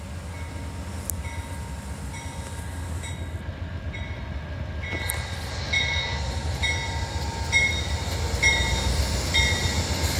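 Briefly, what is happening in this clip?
Amtrak GE P42DC diesel locomotive passing close with its diesel engine running as a steady low drone.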